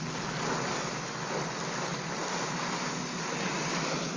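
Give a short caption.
Steady wind noise on the microphone.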